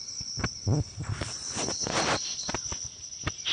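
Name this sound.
insects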